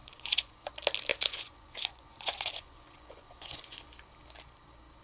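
Crunchy hard taco shells being bitten into and chewed: a quick cluster of crisp crunches in the first three seconds, then a few slower, spaced crunches.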